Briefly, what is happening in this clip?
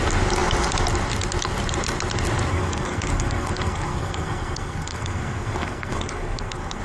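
Raindrops ticking and crackling on a motorcycle-mounted camera in the rain, over a steady rush of wind and wet-road spray.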